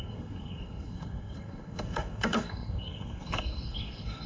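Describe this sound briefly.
A 2016 Subaru BRZ headlight's plastic lens being pried off its housing.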